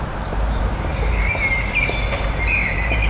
while windows are open, Maribor, Slovenia - before dawn
2 April 2014